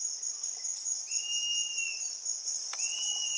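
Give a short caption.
A steady, high-pitched insect trill, pulsing fast.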